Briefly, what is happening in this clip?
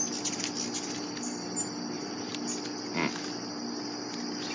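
Steady high trilling of crickets with the low hum of an air-conditioning unit running underneath.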